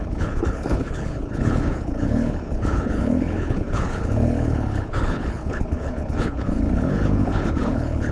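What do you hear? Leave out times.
Beta 300 RR two-stroke dirt bike engine running at low revs, the throttle opening and closing unevenly as the bike crawls over rocks, with occasional knocks from the bike.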